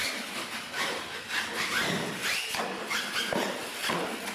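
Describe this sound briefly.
Radio-controlled monster truck running hard, its motor whining up and down in pitch and its tyres squealing and scrubbing on the concrete floor, with scattered knocks as it hits and lands off the wooden ramps.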